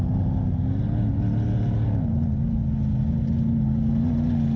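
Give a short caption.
Polaris Sportsman XP 1000 ATV's twin-cylinder engine running at low speed, its revs rising and falling a little.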